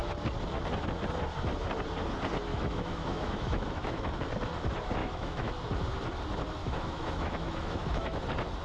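Wind buffeting the microphone in a steady low rumble, over the road noise of a moving car.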